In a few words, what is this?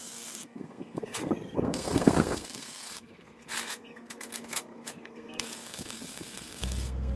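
MIG welder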